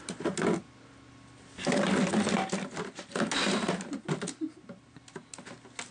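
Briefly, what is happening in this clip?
Empty plastic water bottles crinkling and clattering against each other in a tub as a ferret digs and burrows through them. Irregular bursts of crackling.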